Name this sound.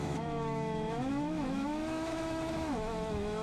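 car engine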